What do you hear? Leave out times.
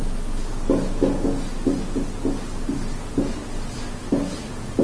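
Felt-tip marker writing on a large paper pad.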